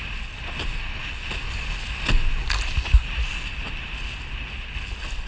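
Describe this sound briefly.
Fireball dinghy sailing through chop: water rushing along the hull under wind rumble on the microphone.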